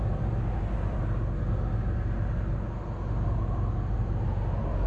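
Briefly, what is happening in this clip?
John Deere excavator's diesel engine running steadily under operation, heard from inside the cab.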